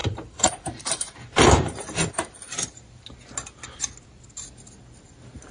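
Clinks and clicks of steel as a screwdriver works the pan off a rusty #2 Victor square jaw trap, with the loudest clank about one and a half seconds in. After that, a few faint ticks as the rusty steel pans are handled.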